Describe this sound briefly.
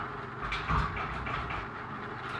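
Wartburg 1.3's four-cylinder four-stroke engine started from cold, heard at the exhaust.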